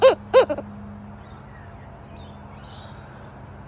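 Laughing kookaburra hooting: the last few notes of a run of short, evenly spaced hoots, each rising and falling in pitch, about three a second, ending less than a second in.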